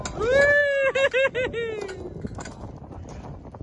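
A child's high voice giving one long whoop while bouncing on a bungee trampoline, wavering several times in quick succession in the middle and fading out about two seconds in. Short knocks and rustle run underneath.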